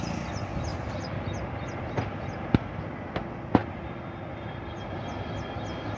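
Steady outdoor background noise, with a faint high chirping repeated about three times a second. Four sharp clicks come between about two and four seconds in, two of them loud.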